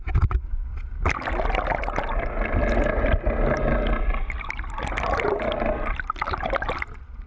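Water splashing and then rushing and gurgling loudly around a camera dipped under the surface beside a moving boat; the rush cuts off sharply about six and a half seconds in, leaving a softer wash of water.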